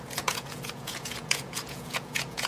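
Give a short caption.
A deck of oracle cards shuffled by hand.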